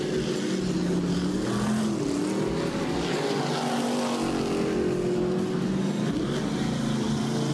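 Several dirt-track race car engines running together on the track, their pitches rising and falling as they lift and accelerate through the turn.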